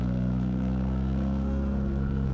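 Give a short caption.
Motorcycle engine pulling along a winding road, its note rising and falling with the throttle.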